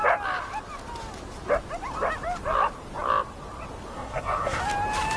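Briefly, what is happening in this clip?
Coyotes yipping and howling.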